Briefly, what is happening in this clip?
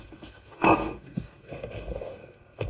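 Wooden rolling pin rolling out thin samosa dough on a floured board: scattered knocks and clacks of the pin against the board.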